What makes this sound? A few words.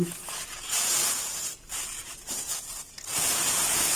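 plastic bag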